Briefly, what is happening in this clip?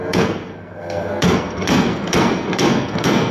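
Power hammer striking a long metal rod held between its dies.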